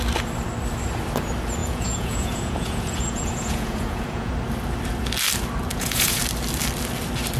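Crisp deep-fried potato fritter being torn open by gloved hands: one short crackling crunch about five and a half seconds in, then a few softer crackles, against near silence.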